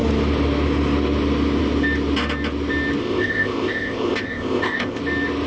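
Volvo EC210D excavator's diesel engine running under load as it tracks up onto a truck's loading ramp, with its travel alarm beeping about twice a second from about one and a half seconds in. A few sharp metallic knocks from the steel tracks on the ramp.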